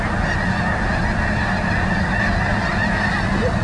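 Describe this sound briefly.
A large flock of snow geese honking continuously, countless calls overlapping into a dense din, over a steady low rumble. A few brief sharp knocks stand out above the flock.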